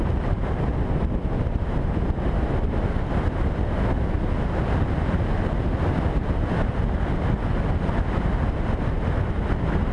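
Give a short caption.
Steady wind noise buffeting the microphone of a camera mounted on a cruiser motorcycle riding at road speed, with the motorcycle's engine running underneath.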